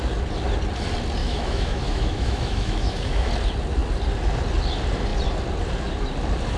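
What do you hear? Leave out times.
Steady rumble of wind and road noise on the microphone of a camera riding on a moving bicycle.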